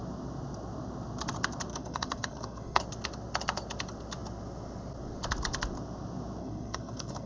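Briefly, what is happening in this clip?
Typing on a computer keyboard.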